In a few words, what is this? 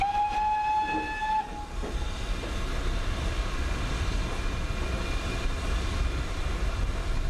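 steam locomotive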